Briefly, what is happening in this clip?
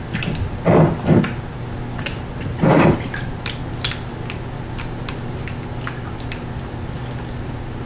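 Corgi puppy playing in a plastic water bowl: irregular wet slaps, splashes and sharp clicks.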